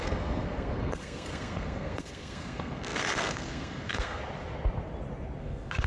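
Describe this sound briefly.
Aerial fireworks display: shells bursting in a steady run of sharp bangs at irregular intervals, some in quick clusters, over a continuous low rumble.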